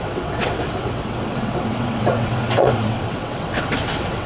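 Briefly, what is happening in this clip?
Lengths of 2x8 pine lumber being set down against each other on a concrete driveway: a series of wooden knocks and clatters.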